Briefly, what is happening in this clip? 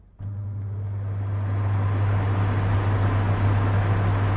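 Kitchen exhaust fan switched on with a couple of clicks.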